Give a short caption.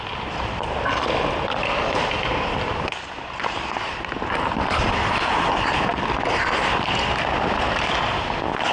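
Ice hockey skates scraping and carving on rink ice, with frequent sharp clacks of a hockey stick blade on the puck.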